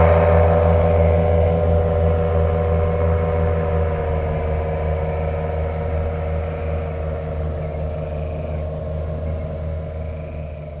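Paramotor engine and propeller droning at a steady pitch, with a low, evenly pulsing beat. It grows steadily fainter as the powered paraglider flies away.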